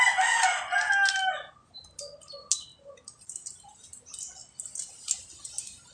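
A bird's long crowing call, a rooster's by its kind, slightly falling in pitch and lasting almost two seconds from the start. After it come only faint light clicks and ticks of small things being handled.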